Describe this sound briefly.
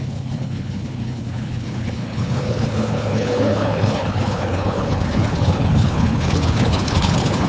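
A loud car engine pulls away and revs up.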